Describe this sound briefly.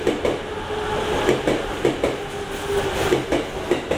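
E257 series electric train pulling into the platform and braking to a stop: wheels clicking over rail joints and a slowly falling motor whine as it slows.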